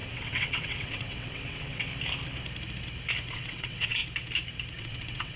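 Cocker spaniel chewing a frozen tart treat: irregular crunches and sharp clicks, with a cluster of louder ones about three to four seconds in, over a steady low hum.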